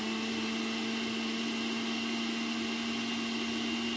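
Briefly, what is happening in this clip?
Countertop blender grinding fresh corn kernels with condensed milk.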